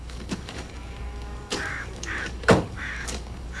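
A car door shutting with one sharp thunk about two-thirds of the way through, the loudest sound here, while a bird calls several times in short, evenly spaced calls.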